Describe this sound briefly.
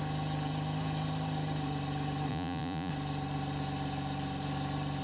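Lamborghini Aventador Hamann Nervudo Roadster's 6.5-litre V12 just after start-up.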